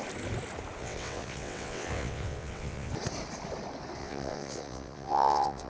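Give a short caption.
Shallow river riffle rushing over rocks, with wind buffeting the microphone.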